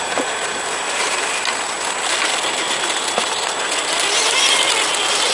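Electric RC crawler truck creeping through snow: faint crunching with scattered small ticks, growing a little louder near the end.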